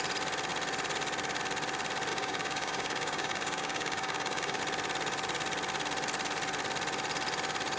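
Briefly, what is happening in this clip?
Super 8 film projector running: a steady mechanical whirr with a constant whine, unchanging throughout.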